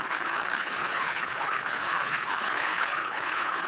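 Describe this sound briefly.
A pack of racing quad (ATV) engines running hard together in an indoor arena, heard as a dense, steady din with no let-up.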